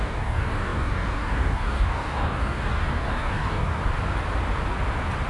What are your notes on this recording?
soundmap: cologne/ nrw, project: social ambiences/ listen to the people - in & outdoor nearfield recordings